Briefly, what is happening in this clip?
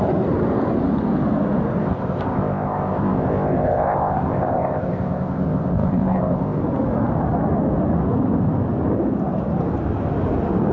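Airplane flying overhead, its engine noise swelling and fading.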